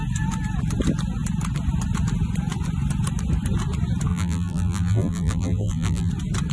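Motorcycle engine running at a steady speed while riding, with wind on the microphone and a rapid, irregular patter of clicks over it.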